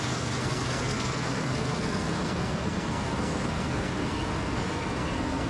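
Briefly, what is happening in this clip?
Claas Mega Dominator 204 combine harvester running steadily under load while threshing barley: a deep, even engine hum under the dense rushing clatter of the threshing and straw-handling machinery.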